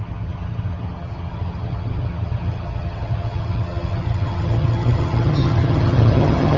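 MBTA F40PH-3C diesel locomotive's engine running with a deep, steady rumble that grows louder as the train approaches, with no bell ringing.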